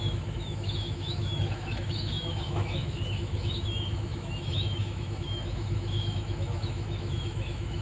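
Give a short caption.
Many small birds chirping and twittering in the trees, with a steady high insect buzz underneath and a low rumble of wind or handling noise.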